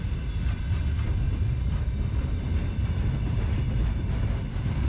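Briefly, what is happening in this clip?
Footsteps crunching in snow at a steady walking pace, over a continuous low rumble.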